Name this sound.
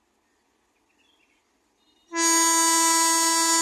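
train horn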